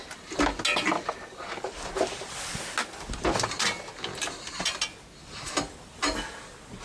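Handling noise of a turntable and its cables being lifted and moved: irregular clicks, knocks and rustles, with a few sharper knocks spread through.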